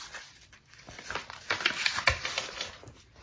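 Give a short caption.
Paper pages of a handmade junk journal being turned and leafed through by hand: an irregular run of rustles and flicks.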